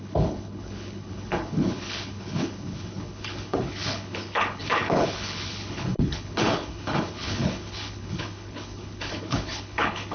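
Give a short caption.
Wooden rolling pins rolling and knocking on a wooden pastry board as dough is rolled out, with irregular sharp knocks and clatters over a low steady hum.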